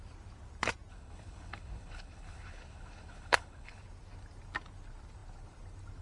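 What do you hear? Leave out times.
Outdoor yard ambience: a steady low rumble with a few sharp clicks.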